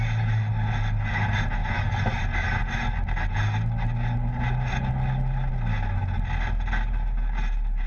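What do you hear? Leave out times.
Polaris RZR side-by-side's engine under way on a rough dirt trail.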